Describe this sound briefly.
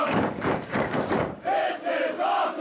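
Wrestling crowd chanting in unison.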